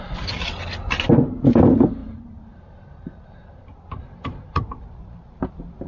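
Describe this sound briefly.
Sockets and hand tools clinking and rattling as they are picked from a tool tray.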